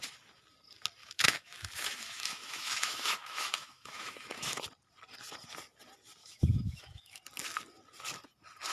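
Dry corn leaves and stalks crunching and rustling underfoot in irregular bursts, with a dull low thump about six and a half seconds in.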